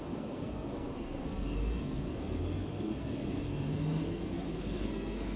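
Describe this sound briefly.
An electric multiple-unit train pulls away, its traction motors whining in a steadily rising pitch as it accelerates, over wheel and rail rumble. The sound grows louder as the carriages go past.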